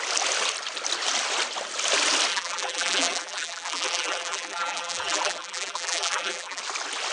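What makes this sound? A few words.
fish splashing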